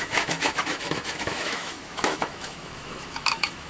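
Irregular clattering and knocking of utensils and cookware during food preparation, a dense run of sharp knocks in the first two seconds and scattered ones after.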